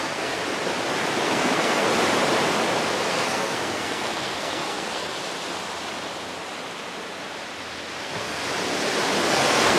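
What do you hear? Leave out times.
Sea surf breaking on a pebble beach.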